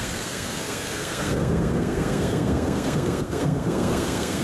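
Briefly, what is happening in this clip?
Thunderstorm.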